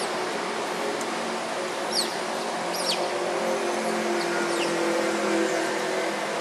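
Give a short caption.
Steady outdoor background hum, like distant city traffic, with many short, high-pitched chirps that slide downward, scattered throughout.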